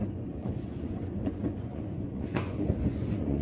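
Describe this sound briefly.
IFB Executive Plus front-loading washing machine running.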